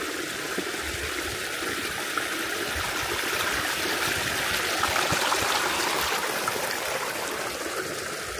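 Small rocky fell stream running and trickling over stones, a steady rush of water that grows a little louder midway.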